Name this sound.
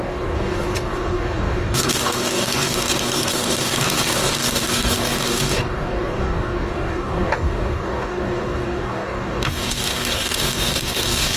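angle grinder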